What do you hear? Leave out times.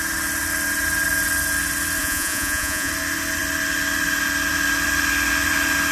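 Radio-controlled scale Bell 429 helicopter in slow flight: a steady whine from its drive over the rush of its symmetrical-airfoil scale rotor blades.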